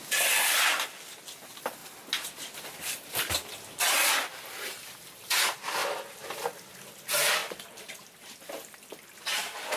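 Muddy floodwater on a floor splashing and sloshing in a string of short, irregular bursts.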